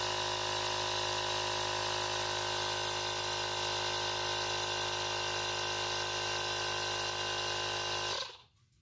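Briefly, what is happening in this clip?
Ingco CACLI2001 20 V cordless tyre inflator running steadily at one pitch while pumping up a motorcycle tyre.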